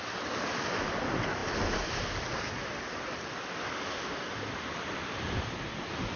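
Sea waves breaking and washing over shoreline rocks in a steady surging roar, with wind buffeting the microphone.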